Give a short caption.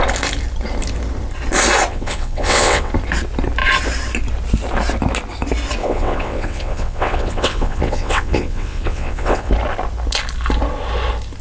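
Close-miked eating sounds: slurping instant noodles and chewing.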